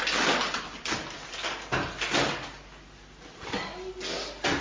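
Groceries being unpacked from a reusable plastic shopping bag: repeated bursts of bag rustling and handling noise, with a few sharp knocks.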